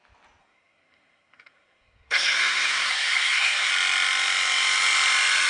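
Air-powered nibbler running loudly and steadily as its punch cuts a curve in sheet metal. It starts abruptly about two seconds in, after a few faint handling clicks.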